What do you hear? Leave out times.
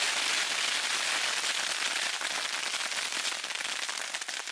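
Thousands of bottle rockets firing at once from a homemade launcher: a dense, continuous crackle of launches and bangs.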